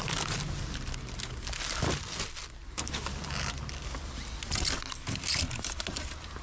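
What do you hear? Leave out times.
Shopping being loaded into a car boot: plastic shopping bags rustling and packs and bottles knocking down onto the boot floor. Several sharp knocks stand out.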